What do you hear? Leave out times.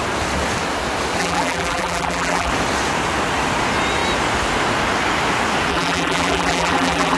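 River water rushing steadily over a low weir in a broad sheet.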